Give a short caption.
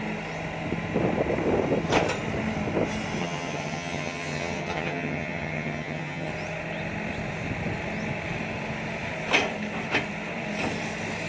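Sumitomo crawler excavator's diesel engine running steadily under hydraulic load as the bucket digs and dumps soil.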